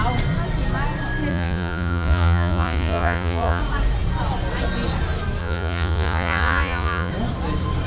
Minsheng St., Hukou Township - vendors selling voice
All kinds of vendors selling voice, walking In the Market
Hsinchu County, Taiwan